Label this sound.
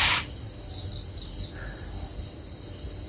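cricket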